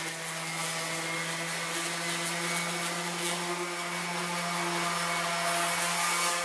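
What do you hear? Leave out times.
Handheld electric grinder running steadily with a constant high motor whine, its abrasive rasping against the painted steel of a garden tractor's fender to strip it down for repainting.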